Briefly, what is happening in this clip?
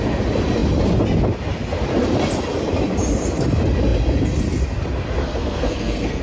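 Freight train's tank cars and covered hoppers rolling past close by: steel wheels clacking over the rail joints under a steady rumble, swelling now and then as a truck passes.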